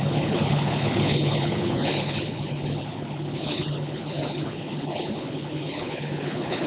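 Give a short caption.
Diesel passenger train passing close by.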